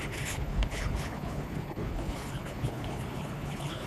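A stylus tip tapping and scratching faintly on a tablet's glass screen in short, irregular strokes as words are handwritten.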